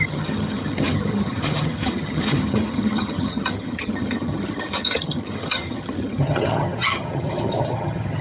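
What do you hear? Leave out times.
Scattered light clicks and knocks of bench parts and packaging being handled, with three short bursts of rapid high chirping.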